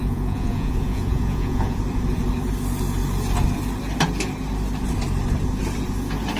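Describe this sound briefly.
JCB 3DX backhoe loader's diesel engine running steadily under load as the backhoe digs and lifts mud, with a few sharp clanks from the bucket and arm.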